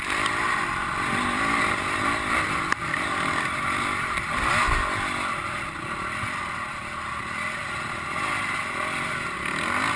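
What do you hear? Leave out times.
Dirt bike engine running along a trail, its pitch rising and falling with the throttle, over steady wind and riding noise.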